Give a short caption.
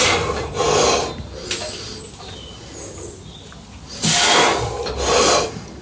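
A man breathing hard while he strains under a barbell.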